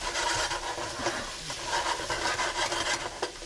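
Wooden spatula stirring and scraping chopped pork sisig around a stainless skillet, with the meat sizzling as it fries. The scraping is dense and full of small clicks, and eases briefly near the end.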